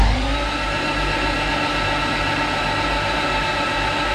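Toyota 2JZ inline-six being cranked over on its starter motor with the spark plugs out and ignition disabled, priming the oil system to build oil pressure. The starter kicks in sharply just after the start, whines up briefly as it spins up, then turns the engine over evenly and steadily.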